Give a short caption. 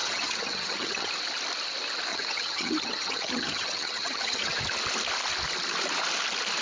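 Water trickling and lapping along the hull of a poled dugout canoe (mokoro) gliding through shallow water, with occasional soft knocks. A steady high-pitched chorus runs throughout.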